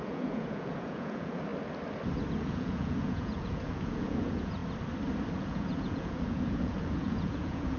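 Steady rushing of a flowing river, with a deeper rumble from about two seconds in.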